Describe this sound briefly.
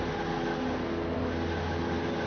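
Steady hum of electrical machinery.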